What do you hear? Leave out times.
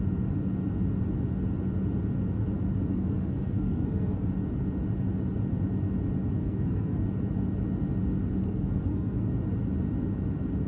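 Cabin noise inside a Boeing 737-700 in descent on approach, heard from a window seat beside the wing: the CFM56-7 turbofan engines and the airflow past the fuselage make a steady low drone with a faint whine above it.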